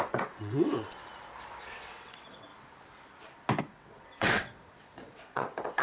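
A small hammer taps the end of a wooden stick that is pressed against the inside of the metal bonnet of a Gauge 1 Class 08 model locomotive, beating out a dent. The sharp knocks come in small groups: two near the start, a double knock and one loud knock in the middle, and a quick run of four near the end.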